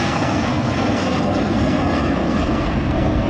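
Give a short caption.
Delta Airbus A330-300 twin-engine jet departing at takeoff thrust.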